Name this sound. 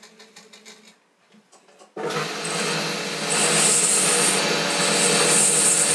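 lathe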